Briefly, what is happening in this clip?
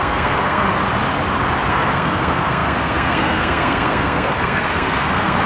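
Jet airliner engines passing close by.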